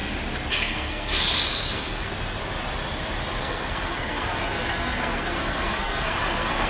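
Steady city traffic noise: a low rumble with an even hiss above it, and a brief louder hiss about one and a half seconds in.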